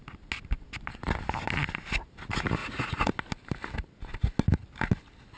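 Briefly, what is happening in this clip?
Pembroke Welsh corgi puppies pushing against and scrabbling at a small action camera on the floor: close scraping and scratching with sharp knocks on its housing.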